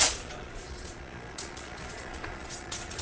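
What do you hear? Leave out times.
Foil wrapper of a Topps Chrome baseball card pack crinkling as it is torn open and the cards are slid out: a scatter of short soft crinkles and clicks.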